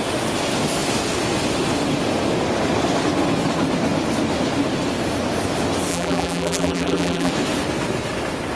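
Autorack cars of a CSX freight train rolling past close by: a steady noise of steel wheels on the rails, with a few brief high squeaks. It eases slightly near the end as the tail of the train draws away.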